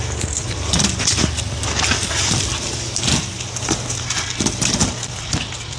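A dog gnawing and tugging at a thick, frayed rope swing: irregular crackles and snaps of the rope fibres under its teeth.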